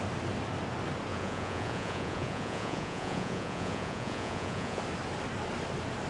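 Steady wind and water noise, an even hiss with no distinct events, from wind on the microphone and water along the waterway.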